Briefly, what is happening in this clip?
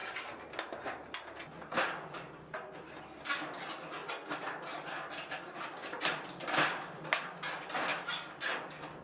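Irregular knocks, taps and rattles of work on corrugated metal roofing sheets.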